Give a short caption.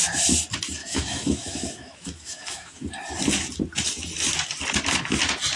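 A sheet of paper being handled and folded by hand, rustling and crinkling in short irregular bursts as it is lifted, turned and rubbed flat against a rug.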